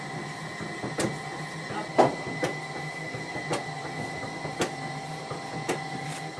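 Electric dough-kneading machine running, its metal arms turning through a heavy potato bread dough: a steady motor hum with a knock about once a second as the arm goes round.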